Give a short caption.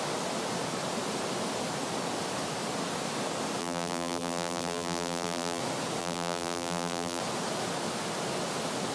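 Shallow river water rushing steadily over small rapids, an even, unbroken rush.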